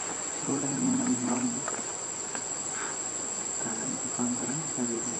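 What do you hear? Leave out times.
Steady high-pitched insect chorus of crickets or cicadas, running without a break, with faint low voices now and then.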